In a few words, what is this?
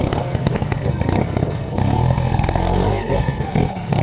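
motorcycle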